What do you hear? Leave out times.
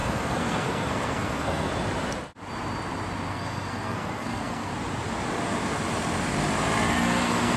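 Slow-moving city street traffic, with car engines running at low speed.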